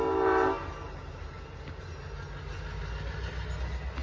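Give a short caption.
EMD GP7 diesel locomotive's air horn sounding as it passes.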